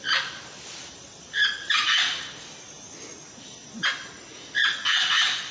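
A green Amazon parrot squawking: a single harsh call followed by a quick run of two or three calls, and the pattern repeated a second time.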